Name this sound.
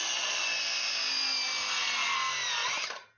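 power saw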